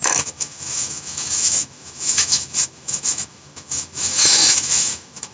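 Two sharp knocks of small objects set down on a wooden board. Faint handling and rustling noises follow, with a soft swish near the end.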